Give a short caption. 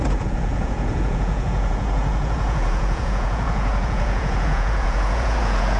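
Honda CB300F's single-cylinder engine pulling away and accelerating through the gears.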